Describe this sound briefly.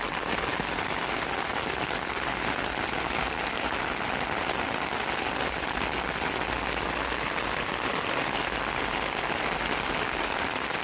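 Steady rain, droplets falling on leaves, grass and ground.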